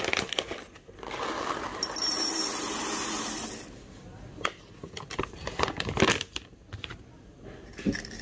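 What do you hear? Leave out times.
Roasted whole coffee beans clattering against a glass swing-top jar as they are poured in and handled, many small clicks and rattles.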